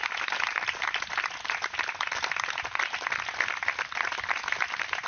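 Audience applauding steadily, many hands clapping without a break.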